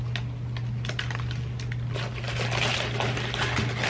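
Close-up chewing of a big, thick cookie, with small irregular crackles and clicks from the mouth and the paper wrapper in hand. A steady low hum runs underneath.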